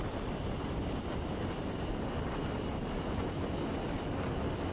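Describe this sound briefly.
Steady wind noise buffeting the microphone on a moving motorcycle at highway speed, mixed with road rush from the ride.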